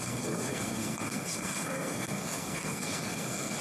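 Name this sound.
jigsaw puzzle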